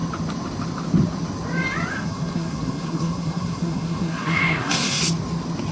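A cat meowing faintly twice, short calls that bend in pitch, the second followed at once by a brief hiss of noise. A single low thump comes about a second in.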